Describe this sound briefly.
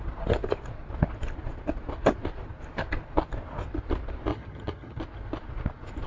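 Close-miked eating sounds: wet chewing with many small mouth clicks while stirring a bowl of curry instant noodles.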